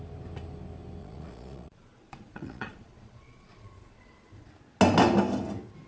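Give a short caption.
Glass pan lid with a stainless-steel knob being handled: a steady low hum under the covered pan gives way to small clinks as the lid comes off.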